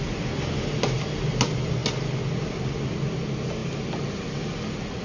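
A spoon scraping and tapping on a plastic tray as glutinous rice balls are pushed off into a wok of coconut milk, with three sharp taps about a second in, over a steady low hum.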